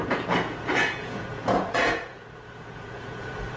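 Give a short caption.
Kitchen pots and utensils clattering.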